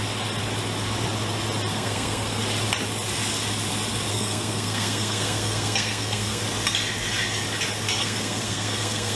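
Rice and curry sizzling in steel pans over gas burners, with a steady low hum underneath and a few short clinks and scrapes of a spoon in the pan.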